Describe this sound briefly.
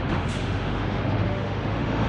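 Diesel engines of heavy trucks running and driving by, with road traffic noise; the low engine note rises and falls several times as the trucks change speed.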